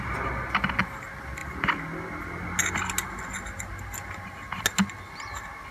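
Handling noise from a hand-held camera: faint, irregular light clicks and taps, with a few sharper ones in the second half.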